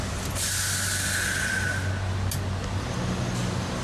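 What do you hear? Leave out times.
Low, steady vehicle engine hum heard from inside a car cabin in a queue of traffic.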